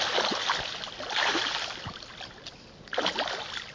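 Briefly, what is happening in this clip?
Fish splashing at the water's surface as they snap up thrown feed. The splashing comes in several separate bursts.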